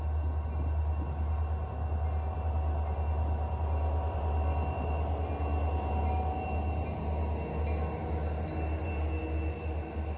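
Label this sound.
diesel locomotive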